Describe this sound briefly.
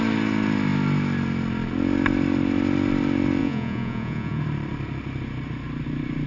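Gio X33 140cc pit bike's single-cylinder four-stroke engine heard up close while riding. It winds down and drops to a low, quiet run.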